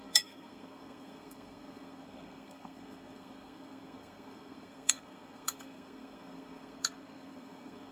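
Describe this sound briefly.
A metal spoon clinking and tapping against ceramic bowls as egg mixture is spooned in and spread, in irregular scattered taps, over a steady low hum from an induction cooktop running.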